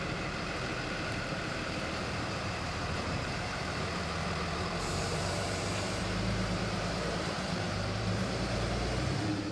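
Delivery truck engine running as the truck manoeuvres to turn around in a driveway. The engine note grows a little louder in the second half.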